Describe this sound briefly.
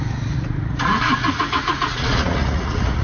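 A vehicle engine running steadily.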